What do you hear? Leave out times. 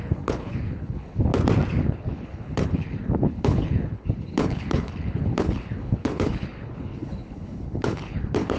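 Aerial fireworks display.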